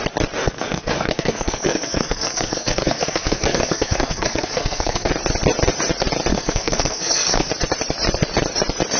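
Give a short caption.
Fireworks display in a dense, continuous barrage: rapid bangs and crackling with no pause.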